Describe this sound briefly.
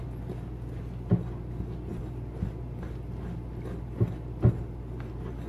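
Wire whisk stirring thick banana-bread batter in a glass bowl by hand, a soft scraping with a few sharp knocks of the whisk against the glass.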